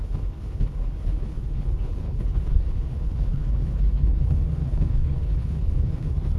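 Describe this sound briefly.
Low, steady rumble of a car's engine and tyres heard from inside the cabin through a dashcam's microphone as the car drives slowly in traffic.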